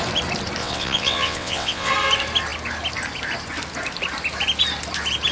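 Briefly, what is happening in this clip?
A brood of ducklings peeping: many short, high calls overlapping continuously.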